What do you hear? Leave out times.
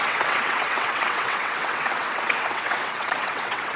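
Audience applauding, a steady round of many hands clapping at the close of a talk.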